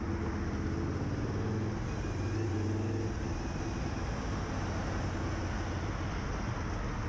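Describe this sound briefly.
Motorcycle engine running as the bike pulls away and rides in slow freeway traffic, its pitch rising and falling with the throttle over a steady rushing noise.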